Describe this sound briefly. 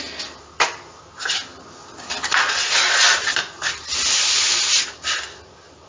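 Folded card stock being handled, opened out and smoothed flat on a cutting mat: paper rustling and rubbing.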